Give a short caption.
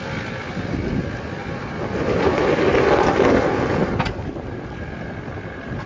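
Mitsubishi Pajero's engine working under load as the SUV climbs a steep, rocky dirt slope.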